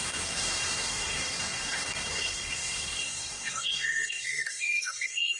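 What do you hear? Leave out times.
Logo sound sting.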